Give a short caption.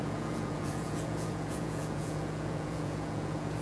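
Pencil scratching on paper in short, irregular sketching strokes, over a steady low hum.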